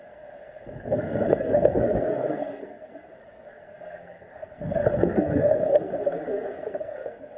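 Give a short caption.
Scuba diver breathing through a regulator underwater.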